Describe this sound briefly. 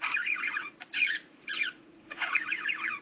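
Budgerigars chirping and chattering in quick runs of short calls.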